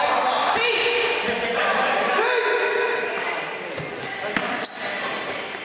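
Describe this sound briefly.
Dodgeballs knocking off the floor and off players in an echoing gym.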